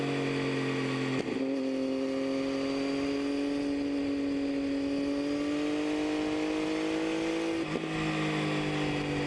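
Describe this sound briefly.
Triumph Tiger 800's inline-three engine through a LeoVince aftermarket exhaust, under way on the road.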